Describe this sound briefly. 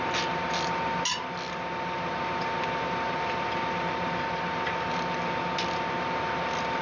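John Deere 8235R tractor idling with a steady hum and whine, while a few sharp metal clinks come from a wrench and knife on a strip-till row unit during a knife change.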